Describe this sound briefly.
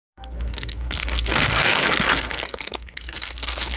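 Clear plastic wrapping around a squishy toy crinkling as it is handled, in two long spells with a short lull in between.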